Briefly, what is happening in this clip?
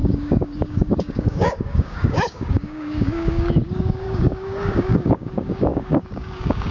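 House crows cawing over a busy outdoor background of many short clicks and knocks.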